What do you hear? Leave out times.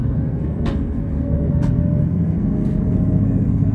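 VLocity diesel railcar pulling away and accelerating, heard from inside the driver's cab.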